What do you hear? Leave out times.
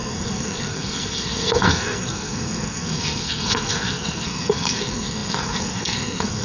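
Insects keep up a steady high-pitched drone throughout.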